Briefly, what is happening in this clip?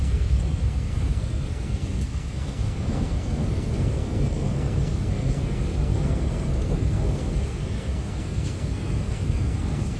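Heavy rain falling steadily under a continuous low rumble of rolling thunder, which swells and fades a little without a sharp crack.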